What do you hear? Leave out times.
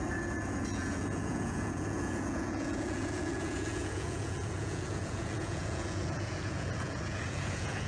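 Freight train passing close by.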